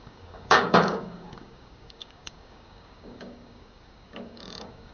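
Two sharp metal hammer blows about a second in, driving an undersized metric socket onto a star-pattern nut on a refrigerant compressor. They are followed by a few light metal clinks and a brief rasp near the end.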